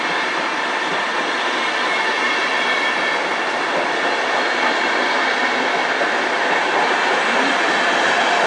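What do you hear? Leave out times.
Deutsche Bahn InterCity coaches rolling along the track: a steady rumble and hiss of steel wheels on rails that grows slowly louder.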